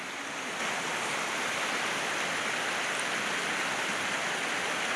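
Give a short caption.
Shallow rocky river rushing over boulders.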